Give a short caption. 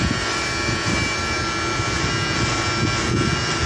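Electric beard trimmer running steadily, its blades cutting beard hair along the neck and jawline.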